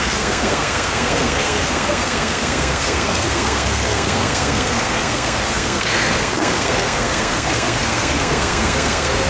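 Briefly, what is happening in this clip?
Steady rain falling, an even hiss with no break.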